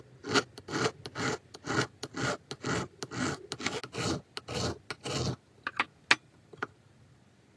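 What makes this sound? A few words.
file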